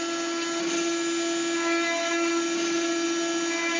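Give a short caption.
CNC router spindle running at a steady high-pitched whine with a hiss as its bit engraves a pattern into a sheet, the tone flickering slightly as the bit cuts.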